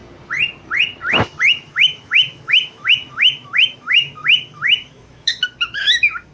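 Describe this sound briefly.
Cockatiel singing: a stream of short whistled, warbling phrases and chirps.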